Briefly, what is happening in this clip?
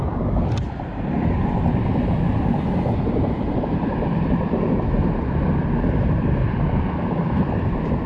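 Steady wind buffeting an open-air microphone, a dense low rumble with hiss.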